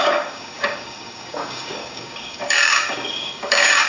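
Ratchet wrench clicking as a fitting on a pressure washer pump is tightened: a sharp click at the start, a few light clicks about a second in, then two short bursts of rapid clicking about a second apart near the end.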